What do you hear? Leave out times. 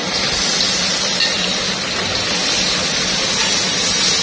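Breaded chicken fillets deep-frying in hot oil in a steel wok: a steady sizzle with a few sharp pops.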